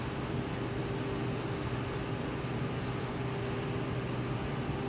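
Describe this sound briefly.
Thermal bonded wadding production line running steadily: an even wash of fan and motor noise with a constant low hum and a steady higher tone.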